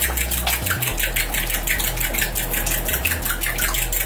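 Egg-and-milk batter being beaten by hand in a glass bowl: a fast, even rhythm of wet clicks and splashes, about eight a second.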